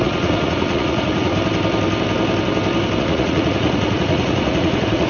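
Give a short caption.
Brother electric sewing machine top stitching a straight seam.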